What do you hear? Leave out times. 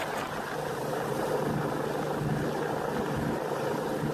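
Rescue helicopter hovering close overhead for a winch hoist, its rotor and turbine running loud and steady.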